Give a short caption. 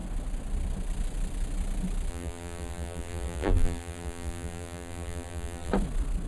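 Minivan engine running low and steady on a boat launch ramp.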